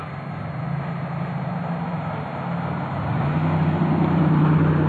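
A car driving along the street, its engine hum and tyre noise growing louder toward the end as it approaches.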